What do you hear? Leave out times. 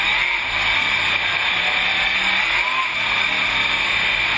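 Dirt late model race car's engine heard from inside the cockpit, running hard at racing speed around a dirt oval.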